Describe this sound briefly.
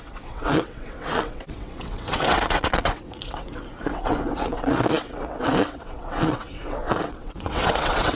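Close-up biting and chewing of soft, powdery white snowflake ice, in a quick run of irregular crisp crunches.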